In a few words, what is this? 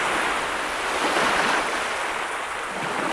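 waves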